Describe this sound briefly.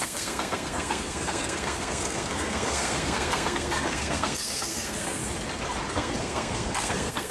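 Tank cars of a CSX manifest freight train rolling past close by: a continuous loud rumble of steel wheels on rail, with clattering over rail joints and now and then a wheel squeal.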